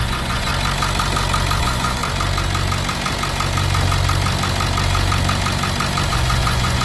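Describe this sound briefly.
2001 International T444E 7.3 L V8 turbodiesel running.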